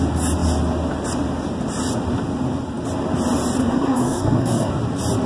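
Stick of charcoal scraping across sketchbook paper in short, irregular strokes: a faint, high, scratchy rasp, roughly a dozen strokes.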